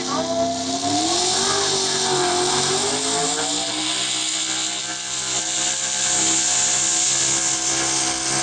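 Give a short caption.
Single-engine modified pulling tractor under full power hauling a weight-transfer sled.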